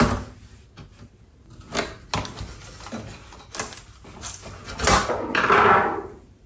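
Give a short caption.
Scattered clicks and clacks of screwdrivers and a steel shield being handled on the opened chassis of an HP Pavilion 24 all-in-one PC.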